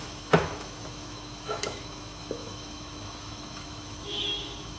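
A cooking utensil knocks once sharply against a metal frying pan about half a second in, then taps faintly a couple of times as desi ghee is scooped into the empty pan. A low steady hum runs underneath, and a brief faint squeak comes near the end.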